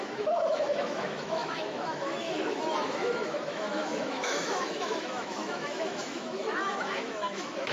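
Many voices chattering at once, a steady hubbub of talk with no singing yet, and a sharp click at the very end.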